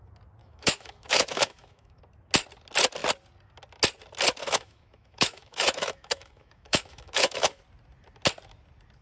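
Nerf N-Strike Deploy foam-dart blaster firing Streamline darts: about six sharp pops roughly a second and a half apart, each followed by a quick pair of plastic clacks as the blaster is primed again.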